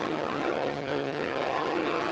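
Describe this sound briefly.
Several sprint car V8 engines running on a dirt track, their pitch rising and falling as they rev through the laps, with more than one engine often heard at once.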